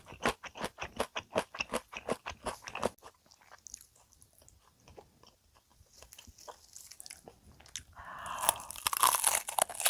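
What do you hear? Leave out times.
Close-miked crunching and chewing of deep-fried menbosha (shrimp toast), with many crisp crackles in quick succession.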